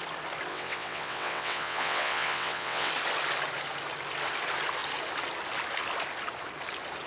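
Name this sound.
water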